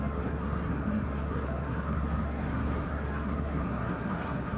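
Vehicle driving at a steady speed, heard from inside the cabin: a steady engine hum under the road and tyre noise.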